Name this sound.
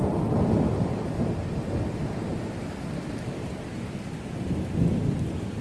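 thunder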